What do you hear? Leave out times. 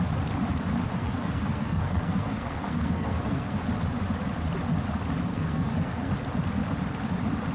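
Small stream cascading over rocks, a steady deep rushing of water.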